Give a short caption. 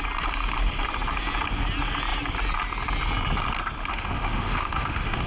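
Trek EX7 29er mountain bike riding fast over a dirt singletrack, heard from a camera mounted on the bike: continuous rattling of the bike over bumps and tyre noise on the dirt, over a steady low rumble.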